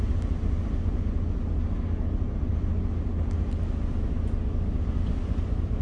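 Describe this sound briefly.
Star Ferry under way, its engine giving a steady low rumble.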